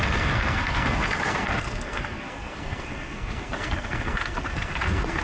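Wind buffeting the microphone over the rumble of mountain-bike tyres rolling on a dirt and gravel trail, with scattered clicks and knocks from stones and the bike.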